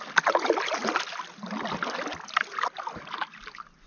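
Kayak paddle blades dipping and splashing in calm lake water, with water trickling off the blades, dying away near the end.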